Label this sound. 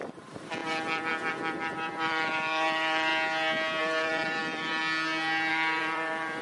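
train horn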